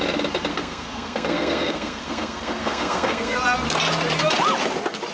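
Indistinct voices and exclamations over the low rumble of a vehicle engine, which drops away about three and a half seconds in.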